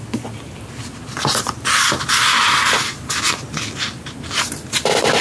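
Soft, faint rustling and sliding of paper as a cardstock journal card and tag are tucked into a paper pocket of a junk journal, starting about one and a half seconds in, with a few small ticks.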